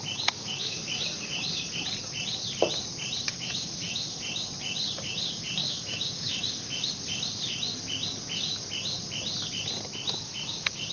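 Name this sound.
bird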